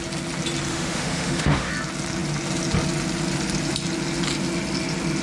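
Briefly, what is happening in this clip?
Tofu slices shallow-frying in oil in a stainless steel pan, a steady sizzle.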